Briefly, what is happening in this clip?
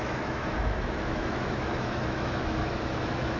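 Allis-Chalmers farm tractor engines running as the tractors drive slowly past, one after another, at a steady level; their engine tones shift as each tractor goes by.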